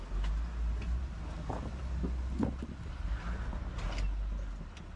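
Jeep Wrangler Rubicon's engine running low and steady as it rock-crawls over boulders, with a few short knocks from the tyres and chassis on the rocks.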